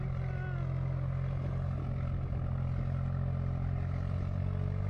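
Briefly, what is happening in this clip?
Swaraj 734 XM tractor's three-cylinder diesel engine running steadily under load as it pulls a fully loaded soil trolley.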